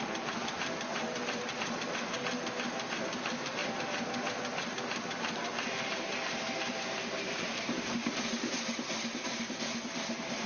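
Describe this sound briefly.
Burrell steam traction engine running under belt load, driving a sawmill, with a fast even beat and steam hiss.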